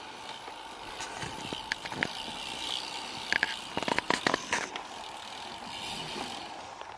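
A mountain bike passing on the course, its chain and frame clattering with a quick run of clicks and rattles about halfway through.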